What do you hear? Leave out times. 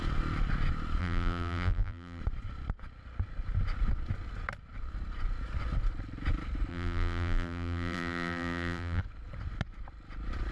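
Dirt bike engine running hard, revving up and easing off with the trail.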